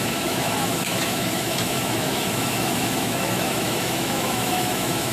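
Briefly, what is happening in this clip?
Steady loud rushing drone of the grill's overhead stainless-steel exhaust hood drawing air, with faint voices in the background.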